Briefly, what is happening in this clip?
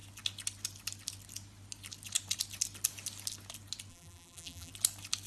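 An otter chewing and crunching food, a fast, irregular run of small wet clicks and crunches, over a steady low hum.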